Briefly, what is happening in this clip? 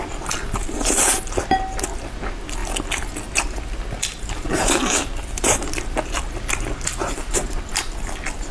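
Close-miked eating: biting into and chewing red-braised pork spare ribs, a dense run of short clicks and crunches.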